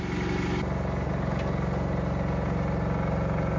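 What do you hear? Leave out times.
Rhinoceros XN08 mini excavator's engine running steadily, its pitch stepping up and down several times.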